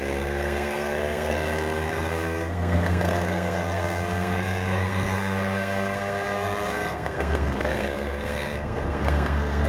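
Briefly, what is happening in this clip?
Auto-rickshaw engine running while driving.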